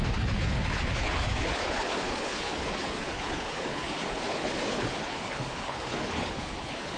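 Wind buffeting the microphone in a low rumble for the first couple of seconds, then easing. Underneath it is a steady wash of sea and wind noise.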